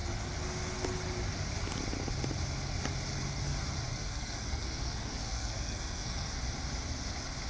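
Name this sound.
fountain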